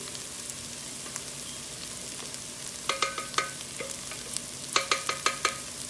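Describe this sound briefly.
Onion, garlic and spice tempering sizzling gently in a hot pot, with a few light clinks of a utensil against the pot.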